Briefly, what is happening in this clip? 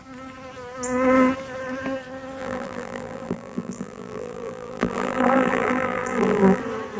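Honeybees buzzing over an open hive: a steady hum of many bees that swells loud several times as bees pass close by.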